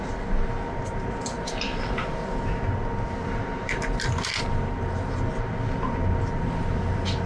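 Light plastic clicks and clacks as hollow plastic letter shapes are set down one by one on the metal cutter discs of a shredder, in small clusters a few seconds apart, over a faint low hum.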